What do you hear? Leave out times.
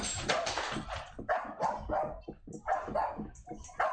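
A room shaking in an earthquake, with a loud dense rattle and rumble.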